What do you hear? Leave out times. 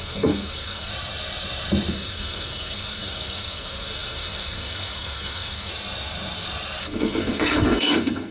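Hot mustard oil sizzling steadily in a steel kadhai with asafoetida just added.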